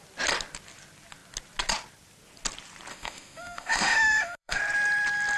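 A few sharp knocks as wet mud is worked in a wooden brick mould. A rooster crows near the end, its last note held for about a second before dropping away.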